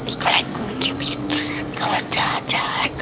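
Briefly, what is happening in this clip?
Budgerigar chattering.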